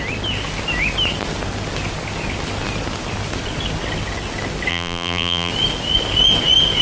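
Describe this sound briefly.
Small birds chirping: a run of short rising chirps.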